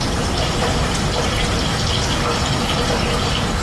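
Gasoline being poured from a plastic gas can into a fuel tank: a steady trickling, splashing hiss.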